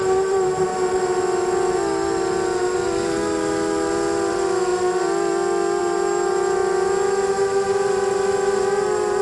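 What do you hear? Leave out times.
Motors and propellers of a GT250 FPV racing quadcopter whining steadily in flight.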